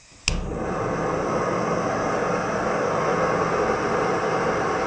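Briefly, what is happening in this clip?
Gas canister stove being lit: a faint hiss of gas.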